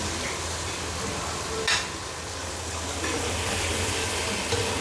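Chopped tomatoes and fried onions sizzling in oil in a nonstick pot while a spatula stirs and scrapes through them, with one sharp knock about two seconds in.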